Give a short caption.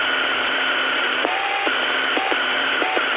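Police radio scanner: a short squelch click.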